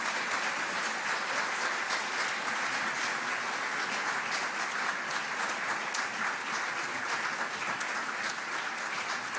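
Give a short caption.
Audience applauding in a concert hall.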